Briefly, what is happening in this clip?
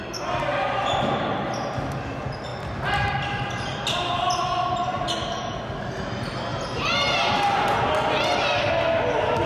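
Basketball bouncing on a hardwood gym floor during live play, with players' and spectators' shouts echoing around the large hall.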